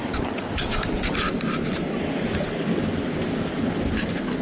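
Steady rush of flowing creek water, with a few short scrapes and splashes about a second in and again near the end as the landing net holding a brown trout is handled.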